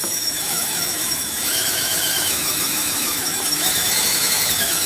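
Steady whirring with a wavering high squeal while the driven pulley of a 30 series torque converter is cleaned.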